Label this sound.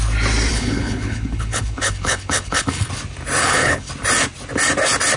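pencil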